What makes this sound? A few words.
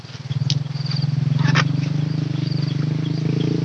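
hum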